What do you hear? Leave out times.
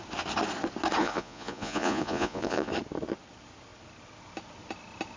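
Kennedy half dollar coins handled on a cardboard surface.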